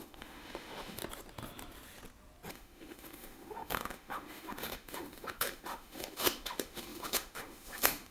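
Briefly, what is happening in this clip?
Scissors snipping and scraping as they cut open the taped seam of a cardboard shipping box.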